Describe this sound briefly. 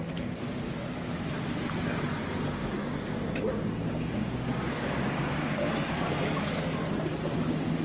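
Steady seaside outdoor ambience: a noisy wash of wind and surf with a faint low engine hum underneath and a few light clicks.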